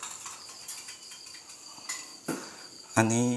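Crickets chirring steadily in a thin high pitch, with a short click about two seconds in.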